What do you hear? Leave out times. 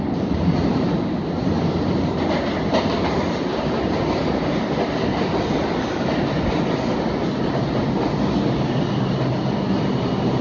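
An R142 subway train arriving at an underground station and running along the platform: a loud, steady rumble of steel wheels on rail with clickety-clack.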